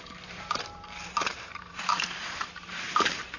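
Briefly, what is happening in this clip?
Slalom skis scraping and carving across hard-packed snow in a run of quick turns, each turn a rough hissing surge.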